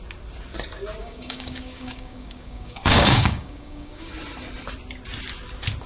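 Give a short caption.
Plastic Lego Technic buggy handled and set down on a wooden tabletop: a few short clatters and knocks.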